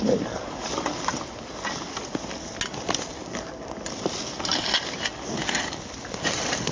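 Shovel digging into forest soil: the blade chops and scrapes through earth and roots, with several sharp knocks and rustling dry leaves.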